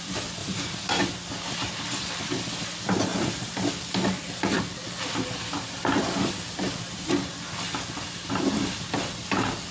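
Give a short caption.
A utensil stirring and tossing pasta in a sizzling pan.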